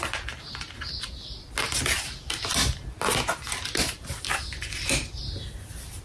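Tarot cards being shuffled and handled: a string of short papery swishes and snapping clicks, irregularly spaced.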